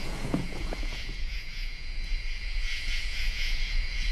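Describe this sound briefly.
Night-time chorus of crickets: a steady, high-pitched trilling.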